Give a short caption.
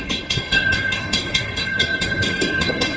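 Western Cullen Hayes mechanical level-crossing bell ringing in rapid, even strokes while the crossing signals are active, over a low background rumble.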